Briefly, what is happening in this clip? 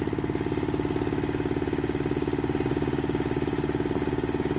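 Dongfeng single-cylinder diesel engine running steadily at a constant speed, with a fast, even firing beat.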